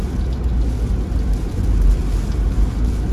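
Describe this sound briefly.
Wind buffeting the microphone as a heavy low rumble.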